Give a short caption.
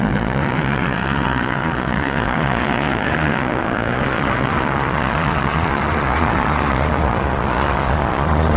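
Road traffic.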